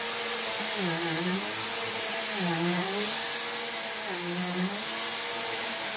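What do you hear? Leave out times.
Corded bagless upright vacuum cleaner running continuously while it is pushed back and forth over a bare mattress.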